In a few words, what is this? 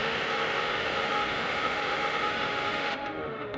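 motorcycle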